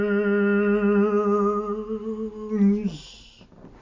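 A man's voice holding one long hummed or sung note with a slight waver. It drops in pitch and stops about three seconds in, followed by a short breathy rush of air.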